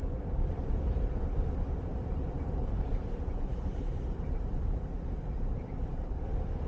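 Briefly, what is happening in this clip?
Steady road noise heard inside a moving car's cabin: engine and tyre rumble at dual-carriageway speed.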